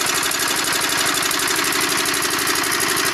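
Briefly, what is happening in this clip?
Comet Type 5 HP single-cylinder diesel pumpset engine running steadily at an even speed, its rapid firing beats unchanged throughout.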